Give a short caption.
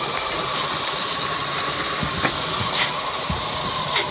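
Sola-Tecs C1000 rotating solar-panel cleaning brush on a water-fed pole, running with a steady whine over a water hiss, with scattered light clicks as it is worked across the panels.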